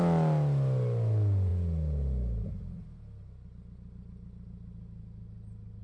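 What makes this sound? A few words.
car exhaust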